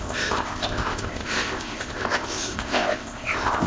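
Footsteps on a packed-snow trail, a walker's steady pace of roughly two steps a second.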